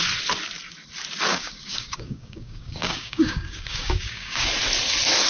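Leafy sweet potato vines rustling and snapping as they are pulled up by hand from the soil, an irregular rustle that grows denser near the end.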